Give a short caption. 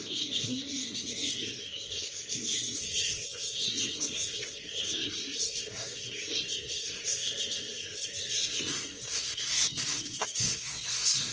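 Many small birds chirping continuously in a busy chorus, with a steady faint hum underneath.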